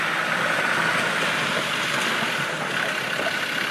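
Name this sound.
diesel engine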